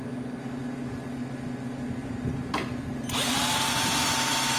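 Electric screwdriver drill backing out a screw from a metal chair frame. A single click comes first, then about two-thirds of the way in the motor spins up with a quick rising whine and runs steadily.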